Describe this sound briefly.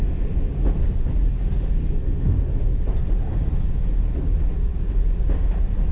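Class 117 diesel multiple unit running along the line, heard from the driver's cab: the steady rumble of its underfloor Leyland diesel engines with wheels clicking over the rail joints.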